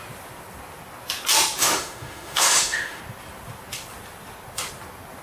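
Hard plastic toy parts knocking and clattering as a baby monkey handles a toy truck's plastic tray and wheels: about six sharp knocks, the loudest near the middle.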